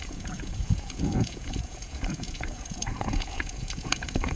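Muffled underwater noise picked up by a GoPro in its waterproof housing: an uneven low rumble with scattered sharp clicks and a few dull thumps.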